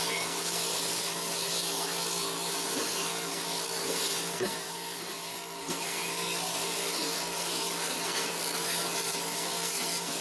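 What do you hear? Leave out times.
Cordless drill with a scrub brush attachment running steadily, its motor whining and its bristles scrubbing foamy cleaner on a vehicle floor.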